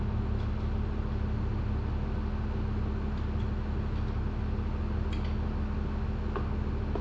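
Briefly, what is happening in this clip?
Steady hum of running shop machinery with a constant low drone, over which a few light metallic clinks come from parts being handled inside an Eaton RTLO16913A truck transmission case.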